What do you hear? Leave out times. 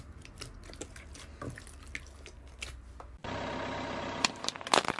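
Hands squishing, pressing and stretching soft slime: a dense run of small sticky clicks, pops and tearing crackles. The sound changes in loudness and tone at cuts between clips.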